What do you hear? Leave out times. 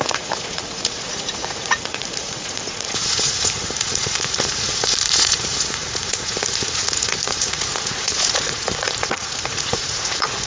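Wood campfire crackling, with sharp pops at irregular moments. Later on, the sizzle of food frying in a pan over the fire comes in as a steady high hiss under the pops.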